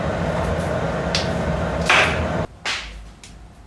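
Kitchen knife chopping potato on a cutting board: three sharp knocks, the loudest about two seconds in. A steady low hum runs underneath and stops suddenly shortly after the loudest knock.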